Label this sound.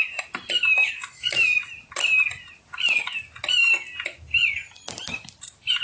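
woodpecker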